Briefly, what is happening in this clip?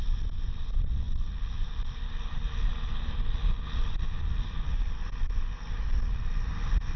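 Farm tractor's diesel engine running under load as it pulls a disc plow through dry, cloddy soil, a continuous heavy rumble.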